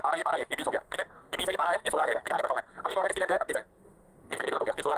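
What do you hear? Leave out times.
Speech only: a man talking, with short pauses between phrases.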